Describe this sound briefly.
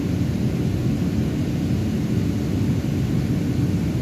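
Rotary screw air compressor and its electric drive motor running.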